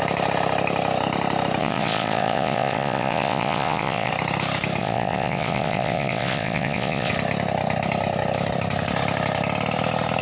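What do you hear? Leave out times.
Two-stroke chainsaw cutting medang wood.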